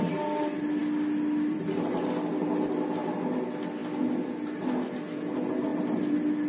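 CNC router with a single 5.5 kW spindle carving a relief into a board: the spindle runs with a steady hum while the bit cuts, and shifting tones come from the axis drive motors as the head moves.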